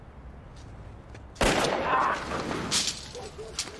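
A sudden loud burst of noise from the TV show's soundtrack about one and a half seconds in, a blast or clatter lasting about a second and a half, with a second sharp hit about three seconds in.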